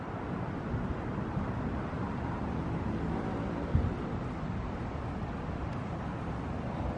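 Wind buffeting the microphone outdoors, a steady rumbling noise, with a single short knock about three and a half seconds in.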